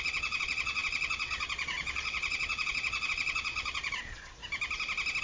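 Flameback woodpecker calling in a fast trill of sharp repeated notes, played loud as a bird-lure recording, with a short break near the end.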